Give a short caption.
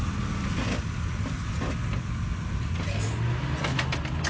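Jeep Wrangler Rubicon engine revving up and falling back again and again as it crawls up a steep muddy ledge.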